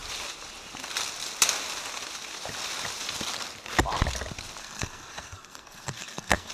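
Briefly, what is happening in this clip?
Mango tree leaves and branches rustling and crackling as a person climbs and reaches through them, with a few sharp cracks.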